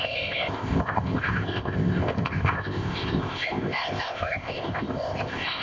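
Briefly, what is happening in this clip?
A woman talking over wind buffeting the microphone, which makes a steady low rumble under her voice.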